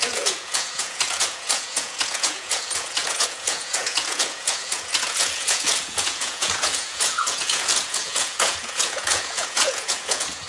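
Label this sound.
toy car track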